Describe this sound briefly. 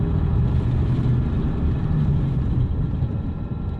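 Cummins ISM diesel engine of an MCI D4505 motor coach running.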